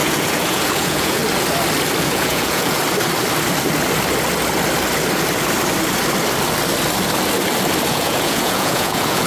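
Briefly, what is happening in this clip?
Shallow mountain stream running over rocks.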